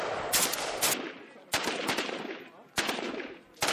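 Rifle gunfire in a firefight: loud single shots about a second apart, each with a long echoing tail.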